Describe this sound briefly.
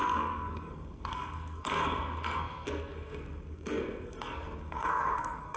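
Close-miked chewing of a dry chalk block.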